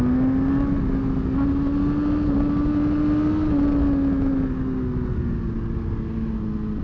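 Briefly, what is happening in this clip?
Inline-four sport motorcycle engine pulling hard.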